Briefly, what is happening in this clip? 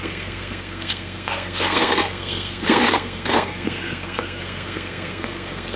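Slurping cup noodles and broth.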